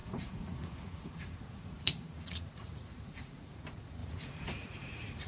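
Small metal scissors snipping nerve plant stems: a few faint clicks, the sharpest about two seconds in and another half a second later.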